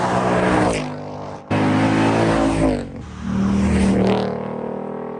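Ford Mustang Mach 1's 5.0-litre V8 accelerating hard past, the engine note climbing, dipping and climbing again. It breaks off abruptly just before one and a half seconds in, and a second full-throttle run follows, its note falling away and fading near the end.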